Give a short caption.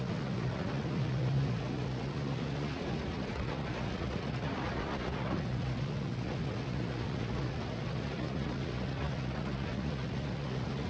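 Motorcycle engine running at a steady road speed, its note shifting a little now and then, under a constant rush of wind and tyre noise.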